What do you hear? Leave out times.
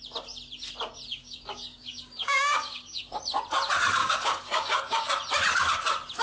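Hen clucking repeatedly with several loud, drawn-out squawks, her alarm at a snake close by. A continuous high peeping from a chick runs underneath.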